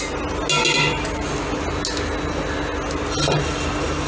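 Stainless steel pots clinking and ringing, with a wooden spatula knocking and scraping against them as thick pearl millet porridge is scooped into a vessel of water. A cluster of ringing clinks comes about a second in, then single knocks near two and three and a half seconds, over a faint steady hum.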